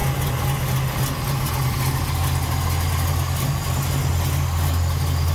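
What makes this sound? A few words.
car engine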